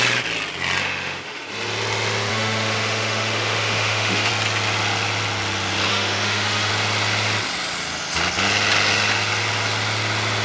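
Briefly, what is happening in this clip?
Engines of off-road trial trucks working under load. First a red IFA 4x4's engine with its revs rising and falling.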